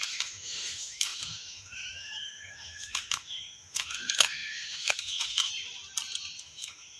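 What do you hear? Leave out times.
Hill myna making soft short whistles and many irregular sharp clicks, over a steady high hiss.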